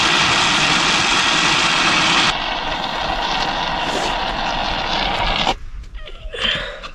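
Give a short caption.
Pressure cooker venting steam through its lifted weight valve.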